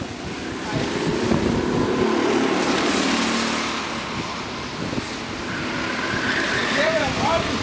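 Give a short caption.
Go-kart engines running as karts drive around the track, mixed with people's voices.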